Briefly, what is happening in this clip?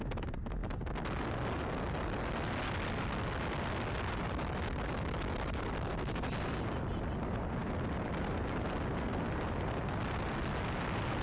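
Loud, steady rush of wind and road noise heard from inside a car driving at speed.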